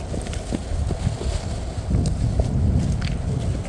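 Footsteps of rubber boots on loose flat stones and rock, a scatter of irregular knocks and scrapes, over a steady low wind rumble on the microphone.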